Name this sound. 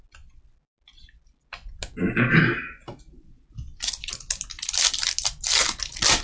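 card pack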